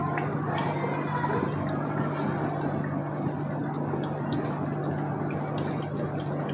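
Thin, oily fish-curry gravy simmering gently on a low flame in an aluminium pot: a soft, even crackle of small bubbles popping, over a steady low hum.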